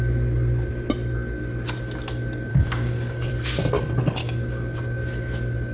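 Kitchen pot and utensils being handled over a steady low hum: scattered small clicks, one sharp knock about two and a half seconds in, and a brief cluster of light clinks a second later.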